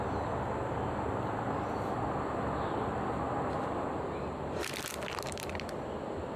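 Steady background hiss with a short burst of sharp crackling about four and a half seconds in, lasting about a second.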